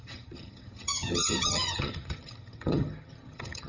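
French bulldog puppy giving a quick run of high-pitched squeals lasting about a second, followed by a single thump about three seconds in.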